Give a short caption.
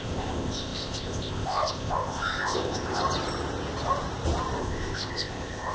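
Birds chirping and calling on and off over a steady low rumble.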